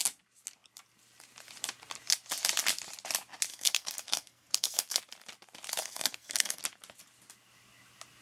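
Thin clear plastic protective film being peeled off the back of a new iPad, crinkling and crackling irregularly; it stops about seven seconds in.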